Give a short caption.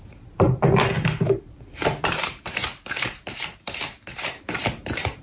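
A tarot deck being shuffled by hand.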